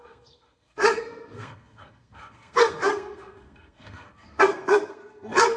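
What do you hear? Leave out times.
Tan dog barking loudly in runs of quick barks.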